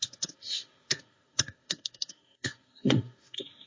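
Computer keyboard typing: about a dozen irregular keystroke clicks as a line of numbers is entered. A short voiced sound comes about three seconds in.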